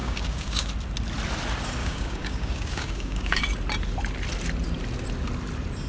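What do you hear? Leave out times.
Water lapping and trickling among the stones of a river foreshore, over a low wind rumble on the microphone.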